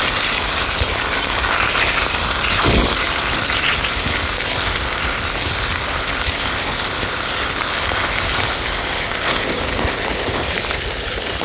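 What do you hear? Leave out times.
Steady crackling hiss of bicycle tyres rolling over crushed gravel under falling rain, with wind rumbling on the microphone.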